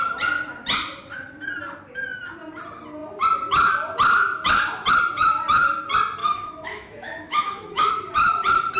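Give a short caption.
Pinscher puppy crying loudly.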